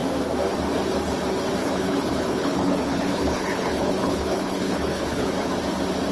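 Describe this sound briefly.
Countertop blender running steadily, blending a fruit-and-vegetable smoothie with almond milk.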